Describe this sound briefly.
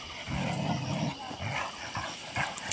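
A dog growling in short, low bouts, repeated several times.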